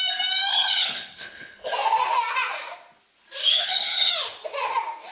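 A young child's high-pitched squeals: two long, drawn-out squeals with laughing between them.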